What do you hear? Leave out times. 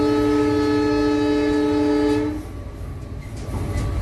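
Diesel locomotive air horn of an EMD GT46PAC (WDP4), heard from inside its cab.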